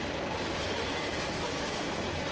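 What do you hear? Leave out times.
CN freight train's diesel locomotive sounding its air horn.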